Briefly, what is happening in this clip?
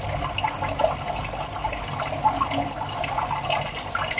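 Water in a crayfish tank running and bubbling steadily, a continuous wash with many small crackling pops.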